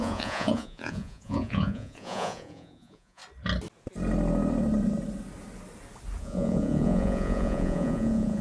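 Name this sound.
pig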